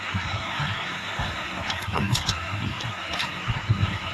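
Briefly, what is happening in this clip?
Small plastic clicks and taps as a bobbin is dropped into the top-loading bobbin case of a Brother FS101 sewing machine and its clear bobbin cover is handled.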